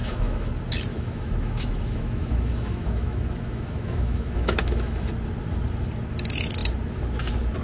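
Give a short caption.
Cardboard box and plastic packaging being handled as a travel hair dryer is unpacked.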